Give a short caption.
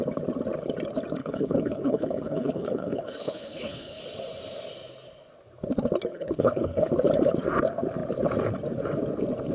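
Scuba diver breathing through a regulator underwater.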